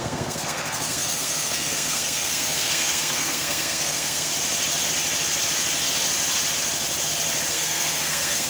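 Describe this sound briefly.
Circular sawmill blade ripping gempol wood lengthwise into boards: a loud, steady whine and hiss of the saw in the cut.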